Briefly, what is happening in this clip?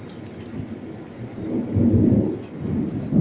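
Thunder rumbling.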